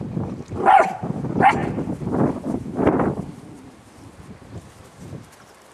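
A Belgian Tervuren shepherd puppy barking: two short, sharp barks about a half and one and a half seconds in, then two longer, softer ones.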